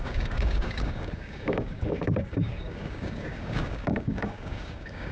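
Water splashing and sloshing in a shallow river, in short clusters about one and a half, two and a half and four seconds in, over steady background noise.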